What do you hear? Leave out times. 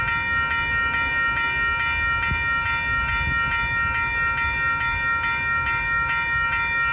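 Railroad grade-crossing bell ringing with rapid, even strokes, over the low rumble of a passenger train moving away.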